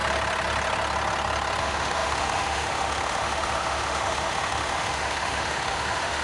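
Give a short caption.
International DT530 8.7-litre inline-six turbo diesel idling steadily, heard up close in the engine bay.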